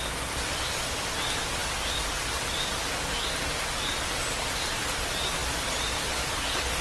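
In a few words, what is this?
ambient noise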